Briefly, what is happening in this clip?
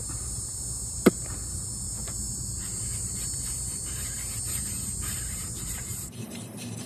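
Hand-drill friction fire: a yucca spindle spun back and forth between the palms in a pine fireboard, making a steady rubbing hiss as it grinds toward an ember.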